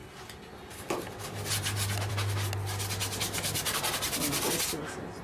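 Paintbrush scrubbing oil paint in rapid, short, scratchy back-and-forth strokes, starting about half a second in and stopping near the end, followed by a single sharp knock.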